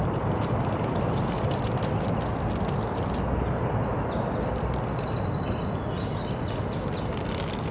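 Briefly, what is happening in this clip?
Outdoor ambience: a steady rush of background noise with faint bird chirps and a few light clicks.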